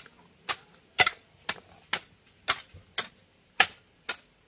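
Repeated sharp knocks, evenly spaced at about two a second, like steady striking or chopping.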